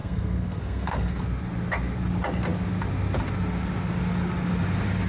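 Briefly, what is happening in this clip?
Chrome-plated truck grille being pulled up off its retaining clips: scattered clicks and knocks.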